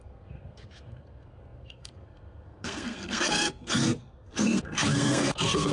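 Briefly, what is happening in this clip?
DeWalt cordless impact driver with a square-drive bit backing screws out of the boat's carpeted gunwale trim.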